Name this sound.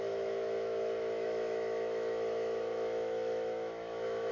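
power saw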